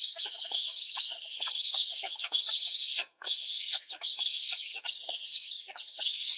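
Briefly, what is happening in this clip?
Young black storks begging for food at the nest, a dense chorus of hoarse, wheezy calls in rapid bursts broken by short gaps, with quick clicks and rustling underneath.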